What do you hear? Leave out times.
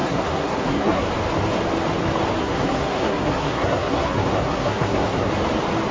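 Steady, even rushing noise of an ambience soundscape, like running water or rain, with a faint low held note in the background.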